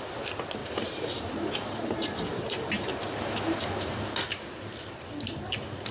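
Eating at a table: small scattered clicks of spoons against plates, with quiet chewing. The sharpest click comes a little before the end.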